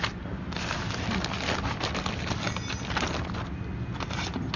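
Clear plastic packaging of a new ABS wheel speed sensor kit crinkling and rustling in irregular, crackly bursts as it is handled and opened by hand.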